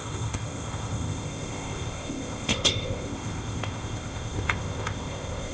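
Stand mixer running at low speed as a steady hum, with a handful of sharp clinks from a spoon knocking against a plastic tub and the glass mixing bowl as fermented cassava is scooped in; the loudest two clinks come close together about three seconds in.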